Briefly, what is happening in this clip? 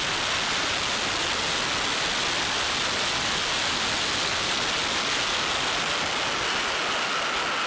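Loud, steady rush of wind and road noise on a camera mounted outside a Porsche 911 at track speed, largely burying the flat-six engine.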